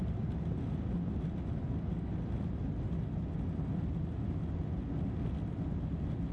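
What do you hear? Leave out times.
Inside the cabin of an Airbus A350-1000 on its takeoff roll: the Rolls-Royce Trent XWB-97 engines at takeoff thrust give a loud, steady rumble.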